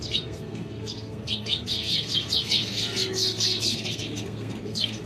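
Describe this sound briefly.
Small birds chirping.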